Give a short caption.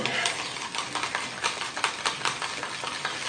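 Small wire whisk beating flour and milk in a small bowl, a quick, steady run of light clicks and scrapes as the lumps are worked out of the batter.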